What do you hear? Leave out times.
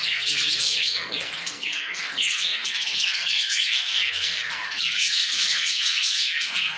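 A flock of budgerigars chattering and warbling continuously, many high chirps overlapping.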